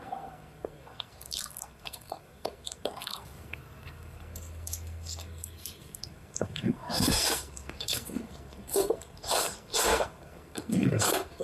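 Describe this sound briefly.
Close-miked chewing and slurping of spaghetti noodles.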